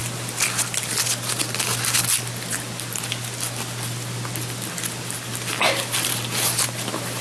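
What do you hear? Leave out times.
A dog chewing and tearing at a paper bus pass: irregular bursts of crinkling and crunching with short pauses between them.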